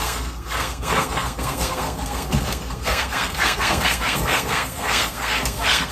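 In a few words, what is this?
wiping cloth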